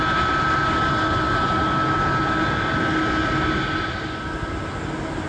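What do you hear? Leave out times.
Airbus A220's Pratt & Whitney PW1500G geared turbofan engines running at taxi power.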